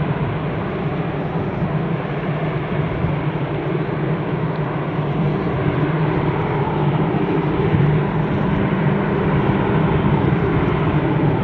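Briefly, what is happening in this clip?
Steady drone of a marine engine close by, a low hum over a wash of wind and water noise.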